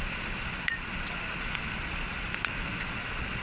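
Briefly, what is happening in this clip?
Steady hiss of light rain falling on the lake surface, with several sharp clicks scattered through.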